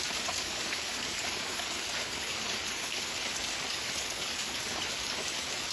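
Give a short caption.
Steady heavy rain, a dense patter of drops hitting surfaces with no break or change.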